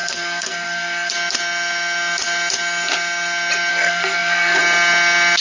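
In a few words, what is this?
nail gun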